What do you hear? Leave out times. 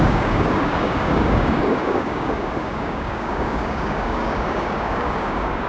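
Trackside train noise.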